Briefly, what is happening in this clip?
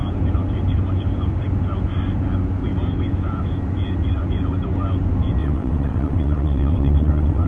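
Car interior at motorway speed: a steady low drone of engine and tyre road noise heard from inside the cabin.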